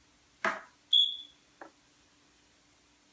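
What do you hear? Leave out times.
Metal BB-revolver cartridge shells being loaded with BBs and set down on a table.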